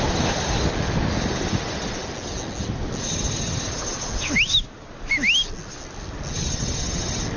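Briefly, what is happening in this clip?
Wind buffeting the microphone over small waves washing against jetty rocks.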